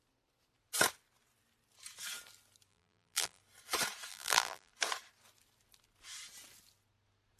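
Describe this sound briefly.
A small metal shovel scraping into dry sand and tipping scoops of it into a plastic toy truck's bed.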